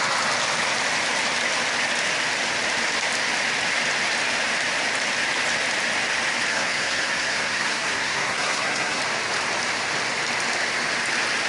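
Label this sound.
rain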